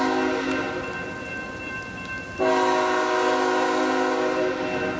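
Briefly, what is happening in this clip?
Train air horn sounding two long blasts.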